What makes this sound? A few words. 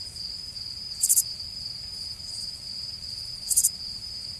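footsteps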